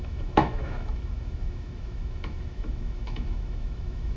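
Screwdriver tightening wire terminal screws on a motorcycle battery, metal clicking on metal: one sharp click about half a second in, then a few fainter ticks.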